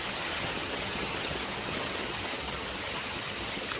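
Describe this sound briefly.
Wood fire crackling under a wok, scattered sharp pops over a steady hiss.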